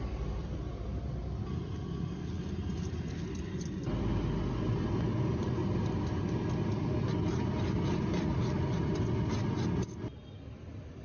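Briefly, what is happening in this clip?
Roadside street-food stall ambience: a steady rumble with traffic and cooking.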